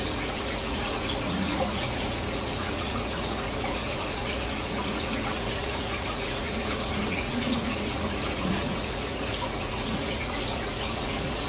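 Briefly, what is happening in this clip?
Aquarium bubbler and filter running, a steady rush of bubbling, splashing water with a faint steady hum underneath.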